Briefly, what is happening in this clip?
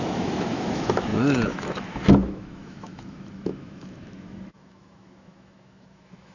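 Strong storm wind, a loud, steady rushing noise with the wind buffeting the microphone.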